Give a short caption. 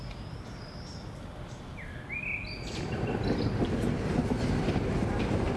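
A tram passing close by on street tracks.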